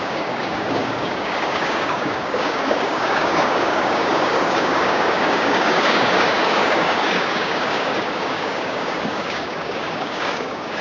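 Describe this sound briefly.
Recorded ocean surf: waves washing in and drawing back in slow swells, the sound rising and easing several times.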